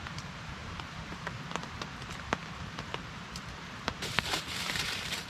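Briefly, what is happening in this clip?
Steady rain with irregular sharp pops and crackles from a campfire burning in the wet.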